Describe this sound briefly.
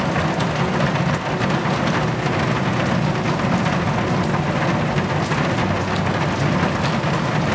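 Steady rain falling on a hard surface: an even, dense hiss scattered with many fine drop ticks.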